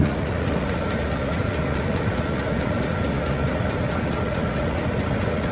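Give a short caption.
Diesel air heater running with a steady whir from its blower and burner.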